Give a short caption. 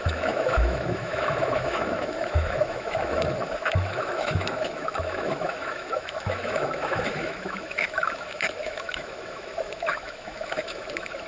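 Muffled underwater noise from a camera held below the surface, a steady dull hiss of moving water.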